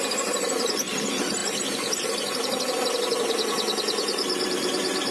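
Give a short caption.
Cordless drill driving a hole saw through a wooden floor, cutting continuously with a whining, rasping noise.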